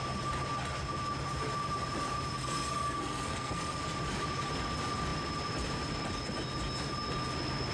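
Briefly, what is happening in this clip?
Freight train cars rolling past at a crossing: a steady rumble and clatter of wheels on the rails.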